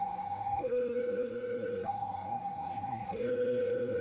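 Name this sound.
level crossing alarm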